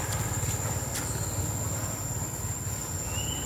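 Outdoor background noise: a steady low rumble with a constant thin high-pitched whine over it, and two brief faint chirps near the end.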